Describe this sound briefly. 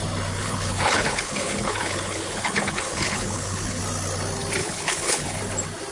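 Kubota U35-4 mini excavator's diesel engine running steadily under working load.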